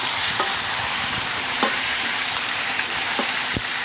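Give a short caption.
Chicken pieces and shredded ginger sizzling steadily in hot oil in a stainless steel pan, with a few sharp clicks of the stirring utensil against the pan.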